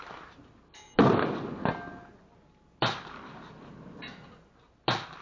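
Five sharp gunshots at irregular intervals, each followed by a short ringing echo, from other shooters' guns firing on a shooting range while the recording pistol lies still.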